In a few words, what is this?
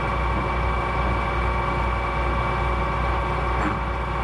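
lathe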